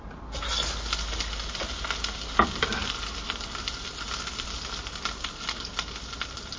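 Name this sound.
frying sausage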